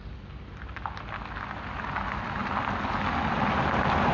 Sound effects > Vehicles
electric vehicle driving by
driving, electric, vehicle